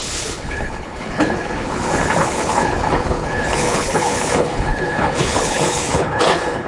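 C58 steam locomotive approaching and passing close by, tender first. Its steam hisses in repeated bursts about every second and a half, and sharp clicks from the wheels come over the rails, with a thin steady whine underneath.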